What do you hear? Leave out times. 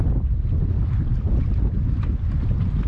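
Wind buffeting an outdoor camera microphone: a heavy low rumble that swells and dips throughout.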